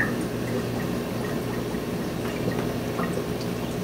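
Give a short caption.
Reef aquarium running: water trickling with scattered small drips over a steady low hum.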